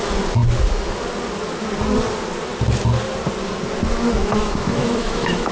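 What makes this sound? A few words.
honeybee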